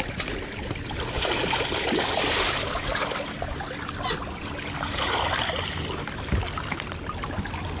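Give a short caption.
Choppy water lapping against a small boat's hull, with a steady low wind rumble on the microphone and a few sharp clicks and knocks scattered through it.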